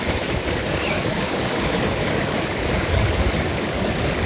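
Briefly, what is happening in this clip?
Strong, gusty wind: a steady rushing hiss, with now and then a low rumble of wind buffeting the microphone.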